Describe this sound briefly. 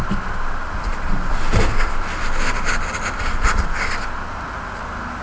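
Stacks of trading cards being lifted out of a wooden box and set down on a table: scattered light knocks and handling noise.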